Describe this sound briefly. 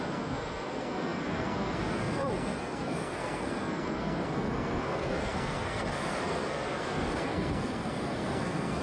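Whitewater rapids rushing and splashing, loud and continuous, swelling and easing unevenly.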